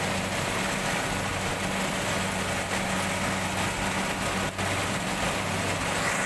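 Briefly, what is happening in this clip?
Rice combine harvester's engine and machinery running steadily: a constant loud drone with a slight regular pulse in the low hum.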